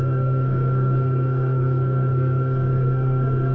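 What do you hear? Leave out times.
Outboard motor driving a fishing boat at a steady cruising speed: a loud, even drone with a thin high whine held above it.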